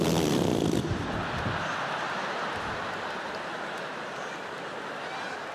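A sudden loud, noisy burst, then a large arena audience laughing, the laughter slowly dying away over several seconds.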